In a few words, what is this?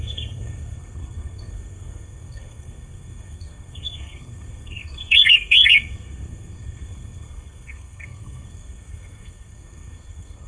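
bulbul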